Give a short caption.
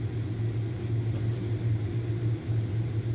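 Steady low hum of a Boeing 757-300's Rolls-Royce RB211 engines at idle, heard inside the passenger cabin over the wing.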